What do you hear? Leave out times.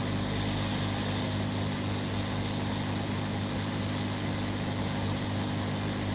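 Steady, unbroken hum of a small electric fan or blower motor running, with an even hiss over it.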